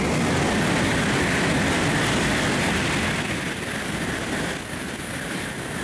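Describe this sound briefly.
Tokaido Shinkansen train rushing past at speed.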